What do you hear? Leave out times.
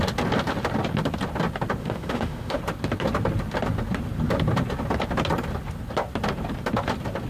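Rain pattering on a parked car's roof and windshield, heard from inside the car as a steady run of individual drop ticks.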